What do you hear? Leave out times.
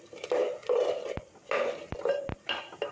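A ladle stirring chunks of raw plantain and yam in water in a clay pot.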